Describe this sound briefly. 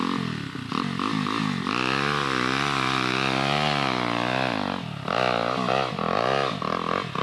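MRF pit bike's single-cylinder engine pulling away over sand. The engine note rises and falls again and again as the throttle is opened and closed.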